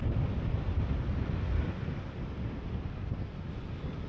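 Wind buffeting the microphone in an uneven low rumble, over the steady rush of rough sea surf.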